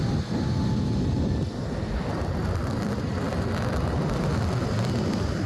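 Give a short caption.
Steady rush of wind buffeting a phone's microphone during a fast zipline ride.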